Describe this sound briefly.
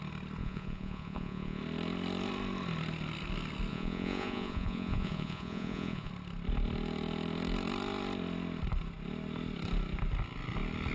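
Off-road vehicle engine heard close up while riding over sand, revving hard and rising and falling in pitch through repeated throttle and gear changes.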